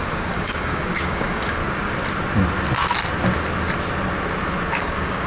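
Close-up eating sounds of crisp deep-fried duck being bitten and chewed, with its dry-fried meat and bones breaking apart. There are several short sharp crunches, the loudest about two and a half seconds in.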